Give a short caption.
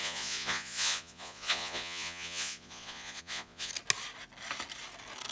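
Scissors snipping through a sheet of construction paper in many short, irregular cuts, the paper rustling as it is turned by hand between snips.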